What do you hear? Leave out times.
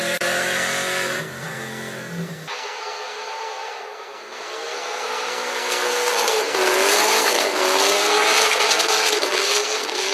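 Ford Mustang drift car's engine at high revs while drifting, its pitch rising and dipping again and again as the throttle is worked, with tyres screeching.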